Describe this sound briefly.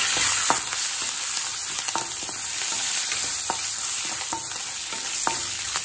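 Peanuts, cashews and curry leaves frying in hot oil in an iron kadai, sizzling steadily, while a wooden spatula stirs them, with a few light knocks and scrapes against the pan.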